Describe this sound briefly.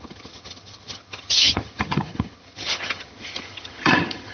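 Wooden frame pieces knocking and rubbing on a workbench while a quick-release bar clamp is clicked tight.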